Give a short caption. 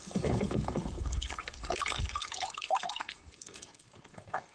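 Water sloshing and splashing in a shallow plastic tub as a hand moves through it and lifts out toy cars, in irregular bursts with short pauses between.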